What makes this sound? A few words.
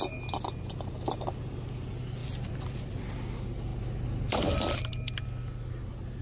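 truck engine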